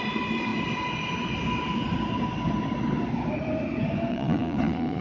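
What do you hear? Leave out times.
R188 subway train accelerating out of the station: its propulsion motors give off a whine over a steady rumble of wheels on rail. The whine holds one pitch.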